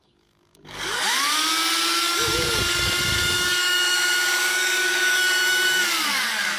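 Interskol P-22/620ER 620-watt rotary hammer running unloaded with no bit, in rotation-only mode. Its motor spins up about a second in with a rising whine, runs at steady full speed, then winds down near the end.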